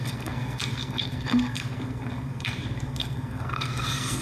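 Close-miked eating: scattered small crisp clicks from chewing fried chicken wings, then a wetter bite into a wing dipped in sweet and sour sauce near the end.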